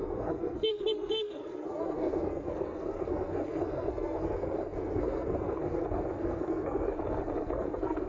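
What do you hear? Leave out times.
Steady rush of wind and road noise from a moving motorcycle.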